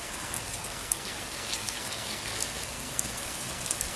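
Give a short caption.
Steady rain falling and dripping, with many small sharp drop ticks over an even hiss and a low rumble underneath.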